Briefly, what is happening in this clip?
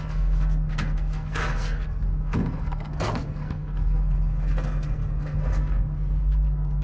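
Pieces of scrap metal being thrown off a pickup truck onto a scrap pile, landing in a series of irregular clattering crashes over a steady low hum.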